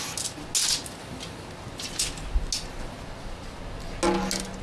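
A tape measure being pulled out and laid across a snare drum's head while the drum is handled: a few sharp, separate clicks and knocks.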